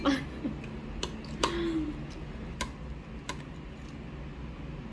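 Scattered light clicks and clinks of tableware, about five spread over the first few seconds, with a short hum of a voice near the start and again about two seconds in.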